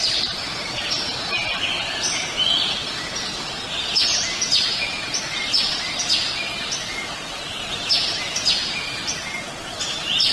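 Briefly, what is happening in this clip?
Outdoor birdsong ambience: many short chirps and calls over a soft background hiss.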